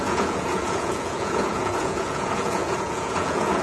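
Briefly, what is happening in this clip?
Steady rumbling background noise with no distinct events.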